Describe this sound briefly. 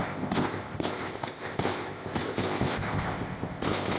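Fireworks display.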